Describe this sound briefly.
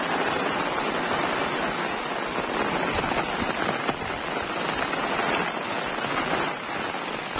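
Heavy monsoon rain falling steadily, a dense, even hiss of downpour on paddies and vegetation.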